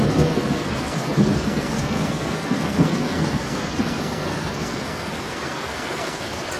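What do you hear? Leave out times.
Heavy rain falling steadily, with rolls of thunder.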